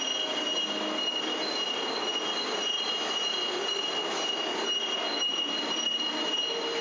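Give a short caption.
Metal ware degreasing washing line running: a steady high whine with several ringing tones over constant, dense metallic rattling from its machinery.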